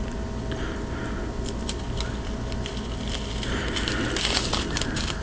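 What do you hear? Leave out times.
Small clear plastic bag of round acrylic diamond-painting drills being squeezed and turned in the fingers.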